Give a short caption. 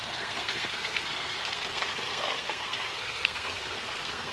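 Steady rush of a small muddy stream flowing.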